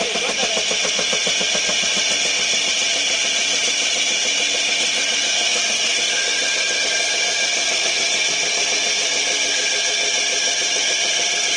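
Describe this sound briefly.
Charcoal briquette extruder driven by its 5 hp electric motor, running steadily as it presses out briquettes: a constant mechanical hum with several steady high tones.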